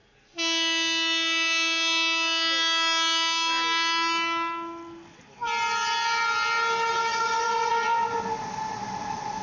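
WAG-12B electric locomotive's air horn sounding two long blasts, the second on a higher note and sliding slightly down in pitch as the locomotive draws alongside. The rumble of the goods wagons rolling past follows.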